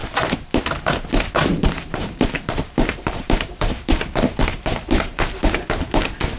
run road
running on slightly crunchy ground
run, running, steps